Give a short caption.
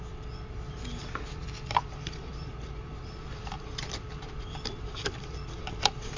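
Soft rustling and scattered small ticks of watercolor-paper strips being handled and slid over and under each other as they are woven together, over a steady faint hum.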